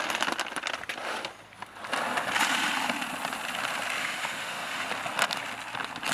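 Dry pet food kibble pouring from a plastic sack into a plastic bucket: a steady rattle of pellets from about two seconds in, after rustling and knocks as the sack is handled.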